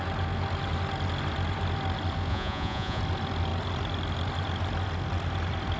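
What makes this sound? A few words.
tractor engine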